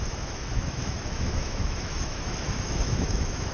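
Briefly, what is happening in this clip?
Beas River whitewater rushing steadily around a raft running rapids, with wind buffeting the camera microphone in an uneven low rumble.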